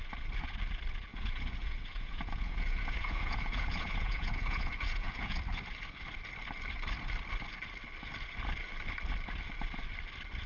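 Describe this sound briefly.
Mountain bike descending a rough dirt and gravel trail: wind buffeting the microphone, tyres rolling and crunching over the dirt, and frequent clicks and rattles from the bike over bumps.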